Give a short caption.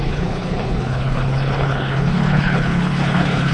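Four-wheel-drive ute's engine running steadily under load on a sand track.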